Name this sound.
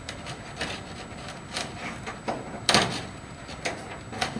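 wire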